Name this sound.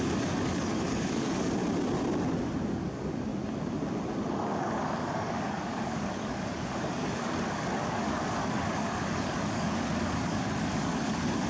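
ocean surf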